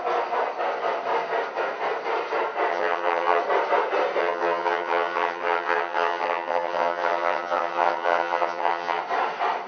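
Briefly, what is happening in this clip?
LGB Sumpter Valley 2-6-6-2 G-scale model steam locomotive running under power with its sound system on.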